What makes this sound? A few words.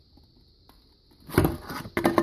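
plastic cup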